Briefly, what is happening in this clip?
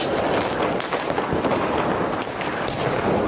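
Fireworks: a dense run of crackling and sharp pops.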